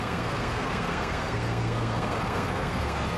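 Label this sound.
traffic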